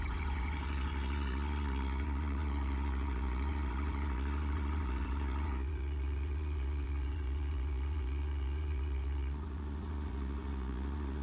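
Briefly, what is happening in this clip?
Audi RS3 8V's turbocharged 2.5-litre five-cylinder heard at the rear exhaust, both exhaust valves held open by an aftermarket SST valve controller, pulling along at moderate speed.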